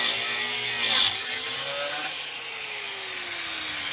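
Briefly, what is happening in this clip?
Electric power grinder cutting through the head of a rusted, seized bolt, its motor whine dipping and wavering in pitch as it bites into the metal.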